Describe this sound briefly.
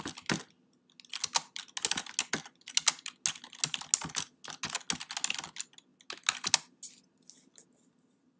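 Typing on a computer keyboard.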